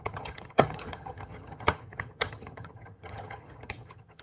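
Small plastic items in a nail kit's plastic insert tray being handled: a handful of sharp clicks and taps, the loudest about two seconds in, with light rustling between.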